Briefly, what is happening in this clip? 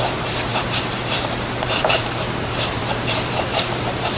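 A stack of Gypsy Queen baseball trading cards being flicked through one at a time, card sliding over card from hand to hand.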